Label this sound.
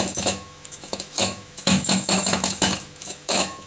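cake tin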